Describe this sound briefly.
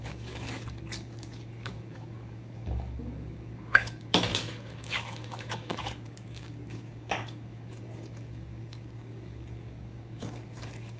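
Hands squeezing, stretching and pulling apart sticky slime studded with small beads and glitter, making irregular wet pops, crackles and tearing clicks, a few of them much louder than the rest.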